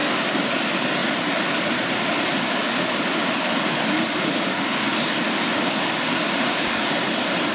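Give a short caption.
Steady rushing of a tall mountain waterfall pouring down a rock face.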